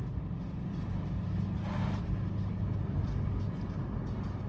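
Opel Vectra B's 1.7 TD Isuzu four-cylinder turbodiesel, running on straight vegetable oil, heard from inside the cabin while driving: a steady low drone with road noise. A brief hissing rush comes about two seconds in.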